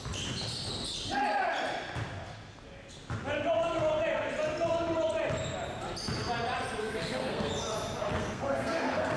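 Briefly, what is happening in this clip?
Basketball game in a gym: a ball dribbled and bouncing on the hardwood court amid players' voices and shouts, echoing in the large hall.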